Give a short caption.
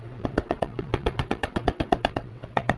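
A steady low hum with an occasional single click.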